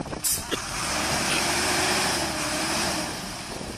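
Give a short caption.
A stuck minibus's engine revving under load as it tries to pull its wheels out of soft, wet grass.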